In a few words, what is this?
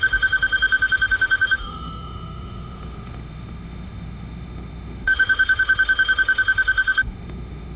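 telephone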